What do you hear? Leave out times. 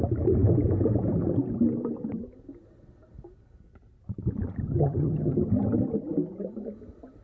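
Scuba diver breathing underwater through a regulator.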